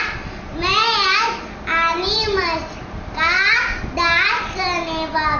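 A young girl's voice in about five short phrases, each rising and falling in pitch, with brief pauses between them.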